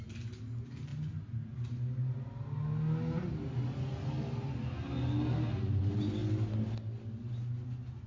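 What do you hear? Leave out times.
Slowed-down sound of a canary splashing in a shallow bowl of water, heard as a deep, shifting rumble over a steady low hum.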